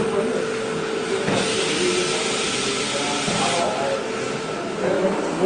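Coffee machine hissing for about two seconds, starting sharply and cutting off, over a steady hum, with voices murmuring in the background.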